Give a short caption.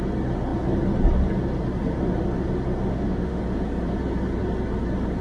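Steady low rumble of tyre and engine noise inside a car moving at motorway speed.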